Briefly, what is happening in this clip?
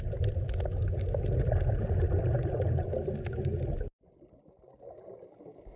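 Muffled underwater rumble and bubbling of scuba divers' exhaled air, picked up by a camera during a dive.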